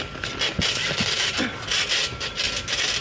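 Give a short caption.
Bodies shifting on a trampoline mat.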